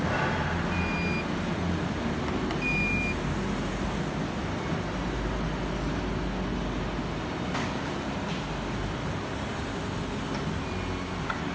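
Aftermarket electric tailgate on a Hyundai i30 wagon: two short high beeps from its warning buzzer, about a second and two and a half seconds in, then sharp clicks near the end as the tailgate shuts. All of it sits over a steady background hum.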